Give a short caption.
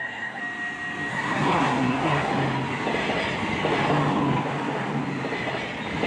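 Dutch level-crossing warning bell ringing steadily while the barriers are down.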